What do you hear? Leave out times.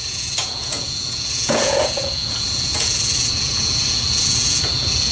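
Dillon RL 550B progressive reloading press being worked by hand while loading .45 ACP.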